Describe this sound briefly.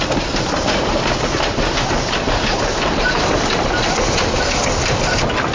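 C2 class 0-8-0 narrow-gauge steam locomotive working along the track with steady, hissing exhaust chuffs. It grows louder as it approaches and passes close by.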